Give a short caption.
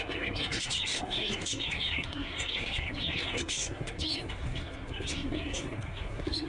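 Pigeons cooing.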